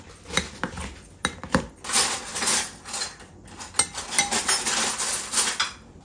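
Cutlery and dishes clinking and scraping: a busy run of sharp clicks and scrapes of metal on tableware that dies down about five and a half seconds in.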